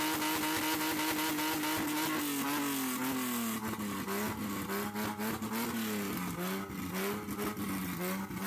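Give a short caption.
Isuzu Trooper's engine being revved.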